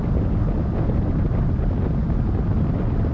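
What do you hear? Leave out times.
Steady, loud rush of wind buffeting the microphone of a camera mounted on a hang glider's wing in flight.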